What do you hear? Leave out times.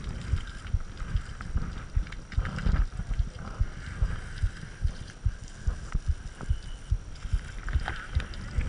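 Lapierre mountain bike being ridden, heard through an action camera mounted on its frame.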